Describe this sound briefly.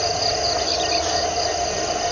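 Insects chirping in a fast, even pulse over a steady low drone from two CC 205 diesel locomotives coming slowly round the curve with empty coal wagons.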